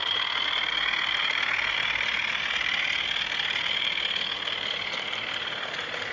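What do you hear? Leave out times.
Sound-fitted DCC model diesel locomotive running, its engine sound played through an onboard speaker, over the noise of the train's wheels on the track.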